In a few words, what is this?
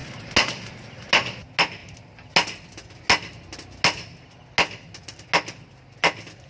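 forging hammer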